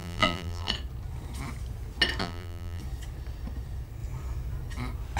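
Maltesers dropping into a ceramic bowl: a few light clinks, about half a second, one second and two seconds in, some with a brief ring, over a low steady hum.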